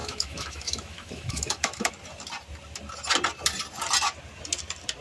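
Scattered light clicks and taps as wires and a small circuit board are handled and moved about inside an amplifier chassis.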